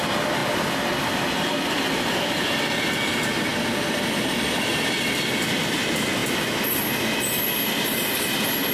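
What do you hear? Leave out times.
Passenger train of Russian Railways coaches behind an E402B electric locomotive rolling steadily past along the platform.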